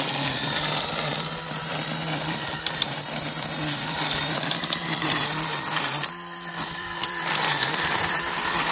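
Cordless battery string trimmer running on its low speed setting: a steady electric motor hum under the noisy swish of the line cutting through weeds and grass, with scattered ticks of debris. The cutting noise drops off briefly about six seconds in, then picks up again.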